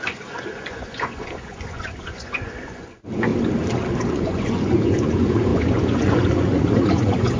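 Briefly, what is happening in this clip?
Water trickling and lapping along the hull of a wooden Welsford Pathfinder sailboat moving slowly through the water in a light breeze, at about 2 knots.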